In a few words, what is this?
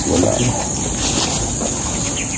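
bird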